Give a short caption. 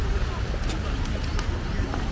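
Outdoor city ambience: a steady low rumble with faint voices of passers-by and a few light clicks of footsteps on paving.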